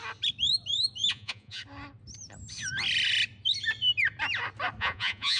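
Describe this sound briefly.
Two crested mynas calling together: a busy string of sharp clicks, short whistled glides and harsh squawks.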